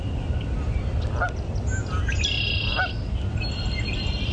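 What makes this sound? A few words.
goose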